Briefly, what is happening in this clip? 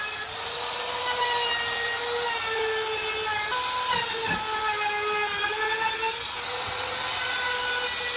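Compact trim router running at high speed while routing a chamfer along the edge of a pine board, a steady high whine whose pitch wavers as the bit takes load.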